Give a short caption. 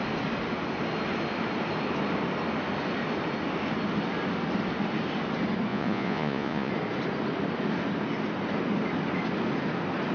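A freight train of bogie tank wagons rolling past, a steady loud noise of wheels on the rails.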